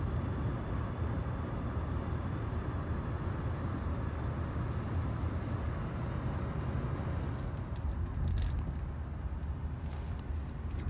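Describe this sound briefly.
Steady road and engine noise of a moving car heard inside the cabin, strongest in the low end.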